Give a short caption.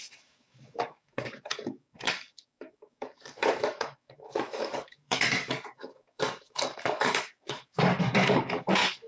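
Hands handling sealed hockey card boxes: irregular clicks, knocks and rustling of cardboard and plastic wrapping as boxes are moved and unwrapped.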